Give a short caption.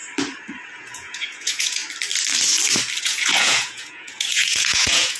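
Brown plastic packing tape on a parcel being picked at, peeled and torn off by hand, crinkling and crackling in irregular bursts.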